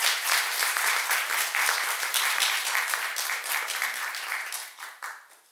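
Audience applauding, a dense patter of many hands clapping that thins out and dies away about five seconds in.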